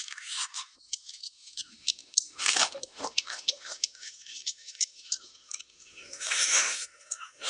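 Close-up chewing and biting of braised beef spine meat with raw scallion: many wet mouth clicks, with louder sucking bursts about two and a half seconds in and again near the end.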